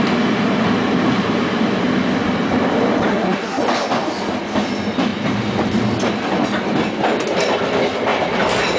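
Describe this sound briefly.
Passenger train coach running along the track, heard from inside the carriage: a steady rumble and hum.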